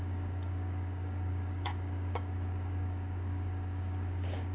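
A steady low electrical hum, with a few faint clicks and clinks of a metal fork against a bowl while eating.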